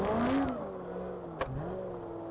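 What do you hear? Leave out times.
Rock racing buggy's engine revving up and falling back over and over as it is driven over rough ground, heard from inside the roll cage.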